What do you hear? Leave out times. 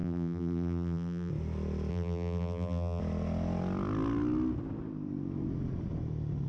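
Suzuki 450 supermoto's single-cylinder four-stroke engine heard from on board at full race pace, revving up hard through the gears and dropping back over and over as it accelerates out of corners and brakes into the next.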